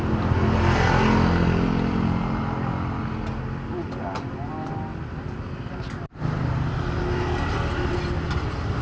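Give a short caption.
Roadside street ambience: a steady low rumble of passing traffic.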